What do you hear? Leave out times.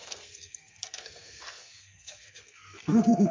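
Cold well water poured from a bucket into a large aluminium pot.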